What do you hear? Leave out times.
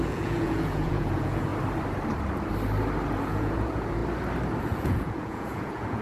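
City road traffic passing on wet tarmac, a steady tyre hiss and engine hum.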